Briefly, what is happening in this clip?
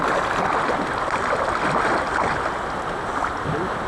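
Water moving around a drift boat.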